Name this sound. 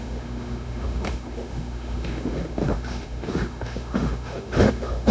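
knife on paper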